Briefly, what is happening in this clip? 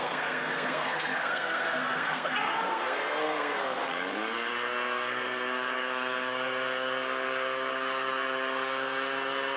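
Portable fire pump engine running at high speed, pumping water through the hose lines during a fire-sport attack.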